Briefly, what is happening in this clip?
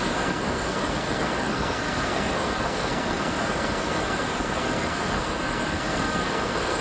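Electric motor and propeller of an FPV radio-controlled model aircraft running at a steady throttle, heard from the onboard camera as a constant whine over heavy wind rush.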